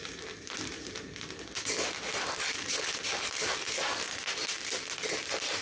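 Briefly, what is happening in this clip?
Wooden spatula scraping and shovelling hot salt around ears of corn in a wok: a gritty scraping with many small crackling clicks.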